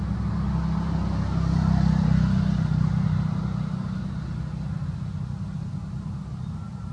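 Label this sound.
vehicle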